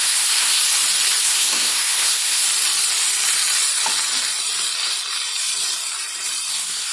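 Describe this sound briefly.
Sukkan keerai leaves, shallots and garlic sizzling in hot oil in a nonstick pan as they are stirred with a wooden spatula.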